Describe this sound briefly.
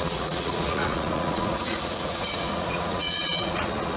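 Arc welding on a car's exhaust pipe, welding the tail-pipe tips in place: the arc crackles and hisses in bursts that start and stop, over a steady hum.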